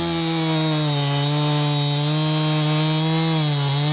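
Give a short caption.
STIHL MS 291 two-stroke chainsaw running.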